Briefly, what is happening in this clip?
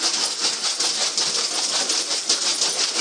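Water running in a bathtub and down the drain, a steady hiss with quick small clicks and splashes as a dog noses and paws at the drain.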